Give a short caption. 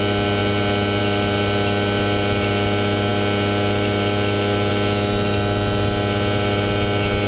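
Falcon XP ultralight's engine running steadily in flight, a constant drone with a low pitch that holds level, under a hiss of rushing air.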